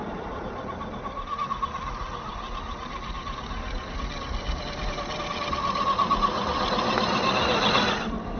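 Brushed 540-size electric motor and gearbox of an RC crawler whining under throttle. The whine wavers, grows louder and a little higher about four and a half to seven and a half seconds in, then cuts off suddenly as the throttle comes off.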